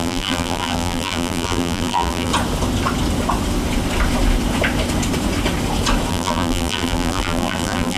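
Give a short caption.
A pet pig eating from a metal bowl.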